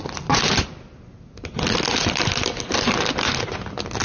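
Plastic snack wrappers crinkling as packets are handled and pulled out of a box. There is a short rustle about half a second in, a brief pause, then steady crinkling from just under two seconds on.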